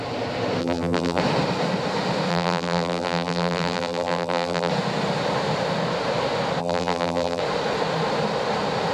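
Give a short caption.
A long freight train of box wagons behind a Class 60 diesel rolling past.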